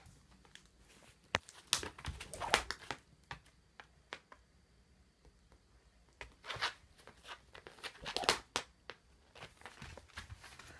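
A Shiba Inu's paws scrabbling and claws scratching on tatami mats as it pounces on and paws at a string cat-teaser toy, in several bursts of scratchy clicks and rustles.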